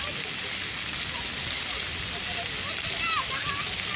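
Splash-pad water jets spraying steadily, a constant hiss of falling water, with children's voices in the background and a short high call about three seconds in.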